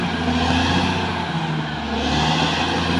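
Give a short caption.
Caterpillar D6R XL bulldozer's diesel engine working under load while pushing brush and fallen trees. The engine note drops and recovers several times as the blade bites.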